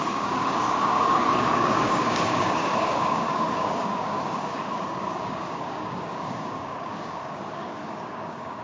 San Francisco Art Institute, San Francisco, CA, USA - Fire alarming in SFAI grad campus on 3rd st
SFAI grad center Building cried out loud with fire alarming. I couldn't say sorry to him, but rushed to take MUNI..